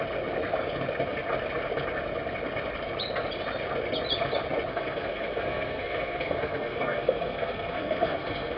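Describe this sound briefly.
Red fox eating from a shallow feeding dish: faint steady clicking of chewing over a constant low hum.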